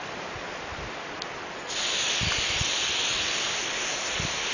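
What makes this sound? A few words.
hairspray can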